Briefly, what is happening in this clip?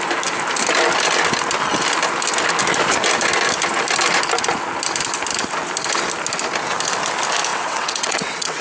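Continuous rattling and clattering of an unpowered go-kart being towed on a chain behind a bicycle, its wheels rolling over rough asphalt and the chain and frame rattling.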